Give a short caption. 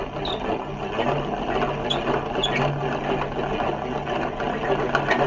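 Yarn winder spinning, winding acrylic yarn into a yarn cake: a steady mechanical whir with a fine rattle of small clicks.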